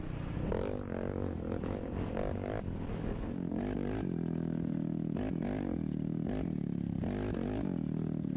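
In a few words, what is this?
ATV engine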